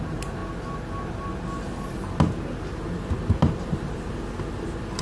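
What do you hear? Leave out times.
Small plastic clicks and knocks from a radio-control transmitter's hard plastic housing being handled and worked on with a precision screwdriver.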